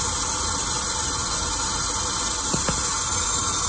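Steady hiss of water running into a sink from the outlet of a Reynolds-number flow apparatus, at about 1.35 gallons per minute. Two faint clicks come near three seconds in.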